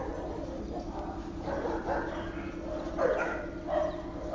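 A dog barking in short yips, about five times, over a steady low hum.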